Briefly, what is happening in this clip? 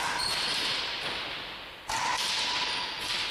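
A racquet-sport rally in an enclosed court.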